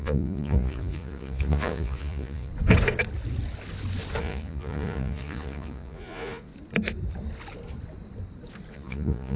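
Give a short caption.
Single-blade paddle strokes in a narrow racing canoe: repeated splashes and swishes as the blade catches and pulls through the water, over a low rumble of wind on the microphone.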